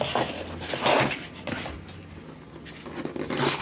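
Small cardboard jewelry boxes and tissue paper being handled: short rustles, the strongest about a second in, then a few light taps of box lids near the end.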